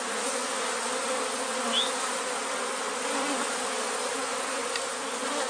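Swarm of honeybees clustered on a tree branch, the many wings making a steady, dense buzz with a low hum running through it.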